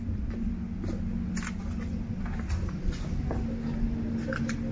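Footsteps on stone steps and loose gravel: irregular scuffs and clicks, over a steady low hum.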